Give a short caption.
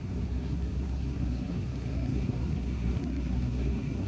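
Dune buggy engine running with a strong low rumble while the buggy is being driven.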